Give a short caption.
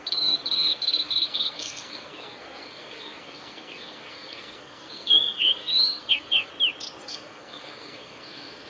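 Male blue-and-white flycatcher singing.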